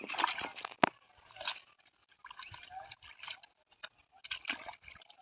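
Hands scooping and squelching through wet mud and shallow water in a mud hole, in irregular bursts of sloshing with short pauses between, and one sharp click a little over half a second in.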